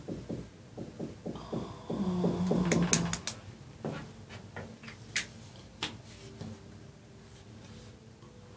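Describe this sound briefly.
Dry-erase marker writing on a whiteboard.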